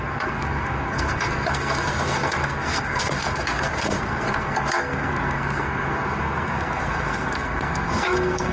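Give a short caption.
Irregular small clicks and taps of hands working the oil pan drain plug tight, over a steady low hum.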